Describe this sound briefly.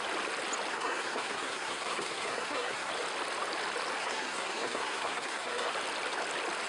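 Shallow river current rushing steadily over a rocky riffle.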